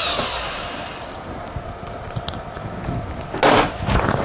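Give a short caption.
Dremel rotary tool running steadily at high speed with a high hiss as it sands the cut edges of resin building walls.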